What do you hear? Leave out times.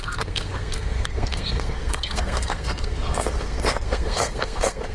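Close-up chewing of stir-fried leafy green vegetable stems: many quick, irregular wet crunches and mouth smacks.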